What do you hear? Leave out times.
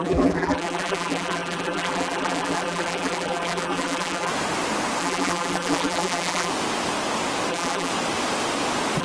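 Loud, steady rush of whitewater rapids.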